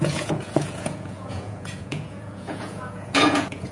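Wire balloon whisk stirring thick chocolate cake batter in a plastic bowl: soft wet stirring with light clicks of the wires, and a louder brief scrape a little after three seconds in.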